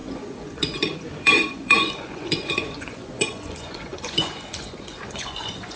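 Metal fork clinking and scraping against a ceramic plate while scooping up risotto: a string of sharp clinks, the loudest two about one and a half and two seconds in, thinning out in the second half.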